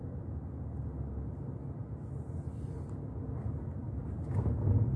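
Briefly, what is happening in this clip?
Steady low rumble of road and engine noise inside a moving car.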